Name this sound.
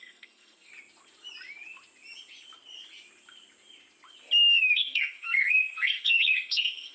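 magpie-robin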